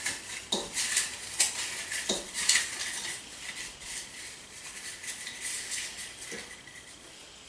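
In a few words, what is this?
paper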